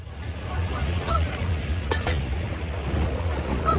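Outdoor ambience fading in over a steady low rumble, with geese honking twice, about a second in and again near the end.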